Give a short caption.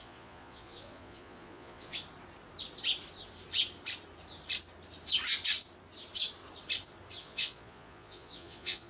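Eurasian tree sparrows chirping at a seed bowl.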